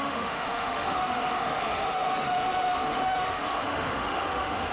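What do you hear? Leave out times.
Zürich tram rolling along its rails, heard through an open window: a steady rush of wheels and running gear with a humming tone.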